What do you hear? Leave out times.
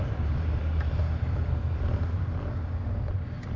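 A car passes the cyclist on a narrow lane.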